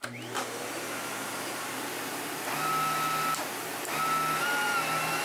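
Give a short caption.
Hoover Zen Whisper (SH40080) canister vacuum cleaner switched on, its motor spinning up to a steady whir that is not whisper quiet.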